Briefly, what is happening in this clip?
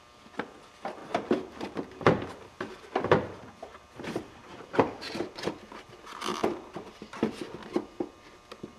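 Plastic air cleaner housing and intake tube being unclipped and pulled apart by hand: an irregular run of clicks, knocks and rubbing.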